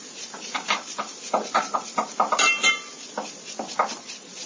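Knife cutting a potato by hand, the pieces dropping into a stainless-steel bowl: a run of small clicks and clinks, the loudest about two and a half seconds in.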